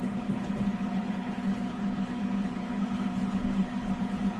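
K40 CO2 laser cutter switched on and idling, not cutting: a steady machine hum with a few faint steady whines above it.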